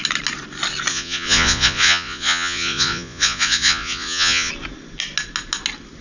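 A metal spoon stirring thick mayonnaise sauce in a small bowl: irregular light clicks of the spoon against the bowl with soft scraping, dying down near the end.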